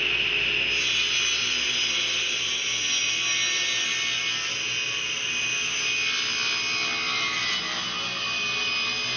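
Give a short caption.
Table saw switched on.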